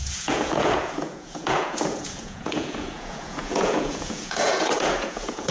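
Handling noise: irregular knocks and taps as a power cord and plug are moved about and set down inside a plastic toolbox, with some rustling of cables between them.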